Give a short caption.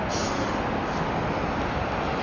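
Steady low rumble of outdoor city background noise.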